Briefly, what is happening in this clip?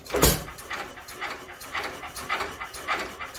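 Modified International hit-and-miss stationary engine coasting between firings.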